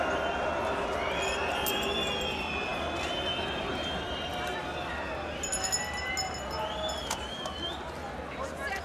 berlin, kottbusser tor
aftermath of the 1st of may demonstration, people gathering at kottbusser tor